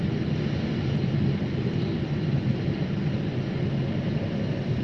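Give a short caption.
Jet airliner cruising, heard from inside the cabin: the engines and the rushing air make a steady, even, deep noise with no changes.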